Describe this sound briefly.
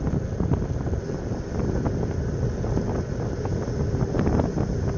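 Wind rushing over a bike-mounted camera's microphone, with tyre noise on asphalt, during a fast road-bike descent.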